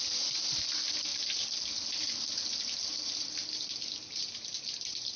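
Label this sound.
water spray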